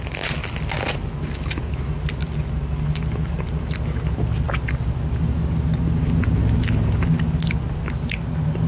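Close-up chewing and crunching of a waffle. There are two loud crunches in the first second, then lighter, scattered mouth clicks over a low steady hum.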